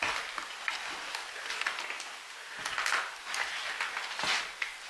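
Irregular footsteps and scuffs on a floor littered with debris. A sharp click about half a second in is the loudest sound.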